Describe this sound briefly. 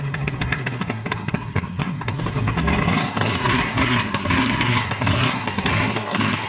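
Loud 1996 Arctic Cat Jag 440 snowmobile engine, a two-stroke twin, running straight piped with its exhaust silencer box removed. The engine note rises and falls repeatedly as the throttle is worked and the sled is ridden.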